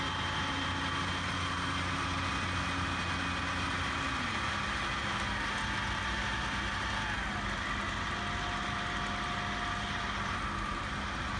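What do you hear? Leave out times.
Heavy equipment engine running steadily at the job site.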